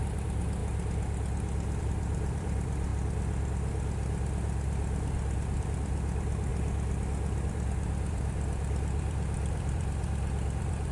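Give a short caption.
Strizh-7 passenger motor boat's engine running steadily under way: a constant low-pitched drone.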